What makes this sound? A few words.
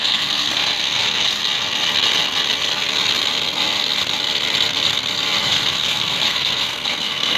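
bench grinder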